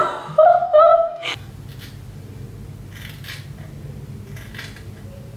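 Scissors snipping through a fringe of hair: a handful of separate short, crisp cuts about a second apart.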